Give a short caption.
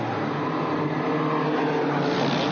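Engine of a pre-war racing car approaching, growing steadily louder and brighter as it nears.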